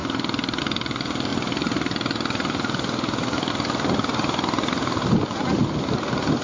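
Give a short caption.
Engine of a wooden fishing boat running steadily as it motors through the surf.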